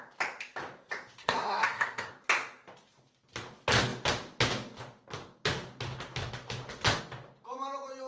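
Flamenco footwork on a hard floor: quick heel taps and full-foot stamps (media tacón and golpe) in a bulerías step. There is a brief pause about three seconds in, then a run of heavier stamps.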